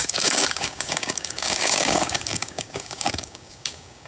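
Foil wrapper of a Panini Prizm basketball trading-card pack being torn open and crinkled, in two bursts of tearing and crackling, the louder about two seconds in. A few light ticks and one sharp click follow near the end as the cards are handled.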